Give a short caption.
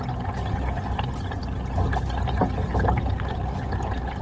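Muffled underwater sound picked up by a GoPro Hero 5 in its waterproof housing, submerged in an aquarium.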